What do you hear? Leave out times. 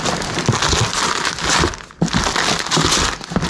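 Plastic bags and wrapping crinkling and rustling against cardboard as gloved hands rummage through a packed box.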